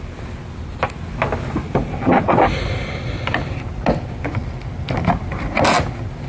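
Handling noise: a scattering of light clicks, knocks and scrapes as a USB cable plug is brought to a laptop's side. The loudest knock comes about five and a half seconds in.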